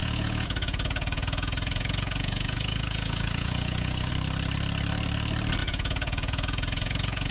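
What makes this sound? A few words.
tractor engine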